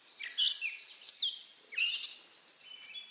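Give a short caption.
Gray catbird singing: a long, rambling run of varied short phrases, whistles, squeaky notes and quick up-and-down sweeps, with only brief pauses between them.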